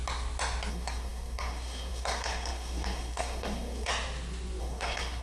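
Chalk writing on a chalkboard: a string of irregular sharp taps as each stroke of the characters is struck onto the board.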